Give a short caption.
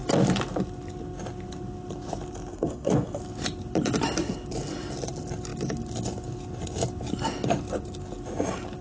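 A small screwdriver scraping and prising at the old copper winding of a Honda CB250N ignition stator coil, in scattered scratches and sharp clicks, over a faint steady hum.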